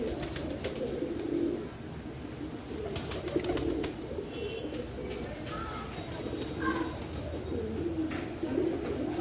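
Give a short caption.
A flock of domestic pigeons cooing continuously in overlapping low calls, with scattered short clicks among them.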